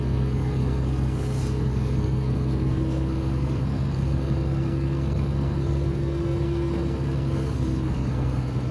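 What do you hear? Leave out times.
Cabin noise of a LiAZ 5292.67 city bus under way, heard from inside: its YaMZ-53624 CNG engine and drivetrain hum steadily.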